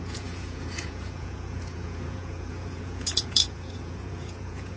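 Small glass star beads clinking inside a plastic zip bag as it is handled: three quick, light clinks a little past halfway, with faint ticks of handling around them.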